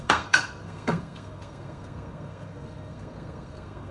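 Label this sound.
spatula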